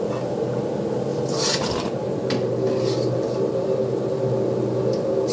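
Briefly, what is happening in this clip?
A perforated metal ladle scraping and clinking against a steel kadai while turning and lifting masal vadais out of the frying oil.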